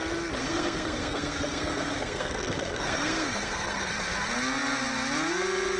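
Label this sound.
RC plane motor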